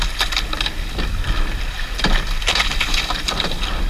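Sweep-oared rowing shell under way: oars knocking in their oarlocks and blades entering and leaving the water in two clusters of clunks and splashes about two seconds apart, one per stroke, over wind rumbling on the microphone.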